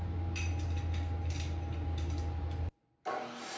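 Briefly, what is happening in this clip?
Steel stock being worked with shop power tools: a steady mechanical running sound with rubbing and scraping.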